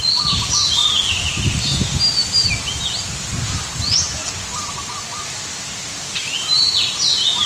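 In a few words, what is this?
weaver bird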